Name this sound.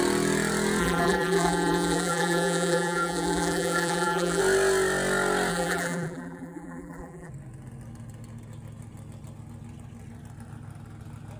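car engine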